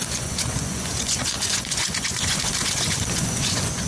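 Crinkling and crackling of a small plastic sachet being squeezed and handled, a quick irregular run of crackles that stops shortly before the end.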